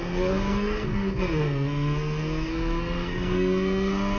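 Car engine under hard acceleration, heard from inside the car. It climbs in revs, drops sharply on an upshift about a second in, then pulls up slowly again in the next gear.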